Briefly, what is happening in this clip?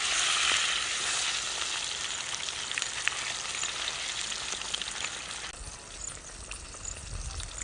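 Pomfret frying in hot oil in an iron kadai.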